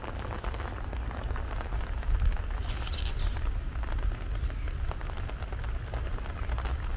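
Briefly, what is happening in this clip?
Heavy rain falling steadily, with many individual drops ticking, over a low rumble.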